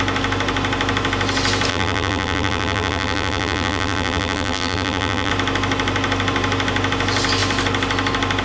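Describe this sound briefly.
Film projector running: a steady mechanical whir and hum with a rapid clatter, unchanged throughout.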